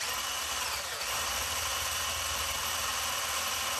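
Electric hand whisk's motor running at speed as it beats eggs in a bowl; its whine rises in pitch over about the first second, then holds steady.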